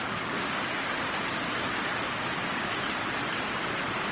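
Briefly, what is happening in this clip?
Steady hiss of heavy rain falling on the roof, with a fine crackle of drops throughout.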